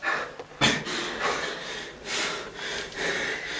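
A person breathing hard in uneven, gasping breaths, with a sharp click about half a second in.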